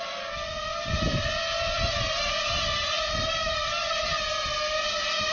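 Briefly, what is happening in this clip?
DJI FPV quadcopter hovering close by.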